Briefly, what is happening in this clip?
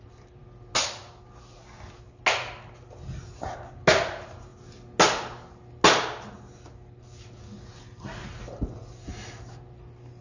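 Bottom cover of an Asus ROG Strix GL702VM laptop being snapped back onto the chassis.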